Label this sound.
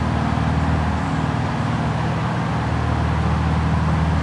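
engine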